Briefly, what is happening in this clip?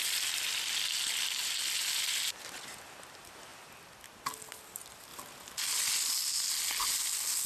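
Steak sizzling steadily in a frying pan over campfire embers.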